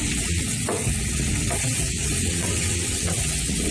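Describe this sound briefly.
Chopped onions and ginger-garlic paste sizzling in hot mustard oil in a kadhai while a spatula stirs them, with a few short scrapes and knocks of the spatula against the pan.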